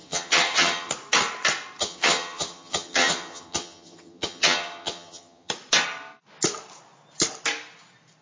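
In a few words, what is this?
paintball gun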